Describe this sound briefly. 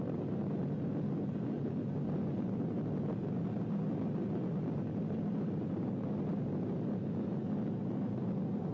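A loud, steady, low rumbling roar with a faint even hum running through it.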